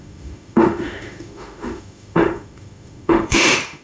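Big wire cutters snipping through a steel fish hook: a few soft clicks and handling rustles, then one loud, sharp snap about three and a half seconds in as the hook is cut.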